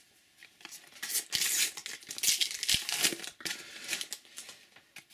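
A Panini sticker packet being torn open by hand, its wrapper tearing and crinkling in several short rustling bursts, with a single sharp tap about two and a half seconds in.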